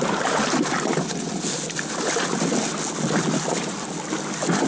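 Wind buffeting the microphone on a kayak on open water, with irregular small knocks and rustles.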